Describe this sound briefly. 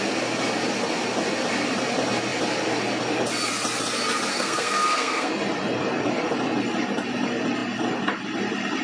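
Sliding-table panel saw running steadily as a board is fed through its blade: a constant motor hum under a loud hiss.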